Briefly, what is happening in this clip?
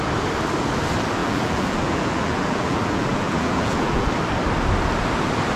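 Steady rush of the fast mountain Shumak river flowing past, an even, unbroken roar of water.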